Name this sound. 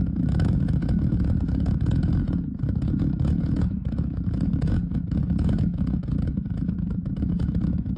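pulse jet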